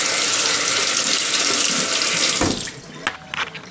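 Kitchen faucet spray running, water splashing over a pH meter probe into the sink, while the probe is rinsed. The water cuts off a little under three seconds in, followed by a single sharp click.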